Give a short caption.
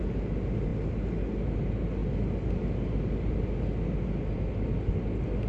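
Steady, flickering low rumble of wind buffeting a body-worn camera's microphone.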